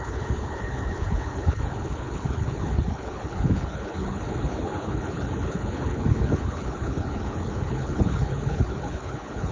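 Garland Xpress gas clamshell grill running under test: a steady low rumble, with a few short knocks as the upper platen is lowered.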